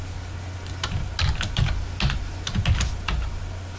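Computer keyboard being typed on: a quick, irregular run of about nine key clicks, after a near-quiet first second.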